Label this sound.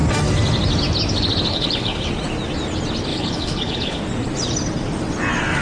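birds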